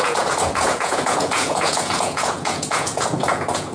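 Audience applauding, a dense patter of many hands clapping that dies away toward the end.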